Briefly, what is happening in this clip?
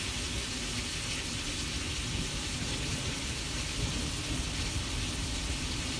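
Simulated thunderstorm: steady hiss of rain.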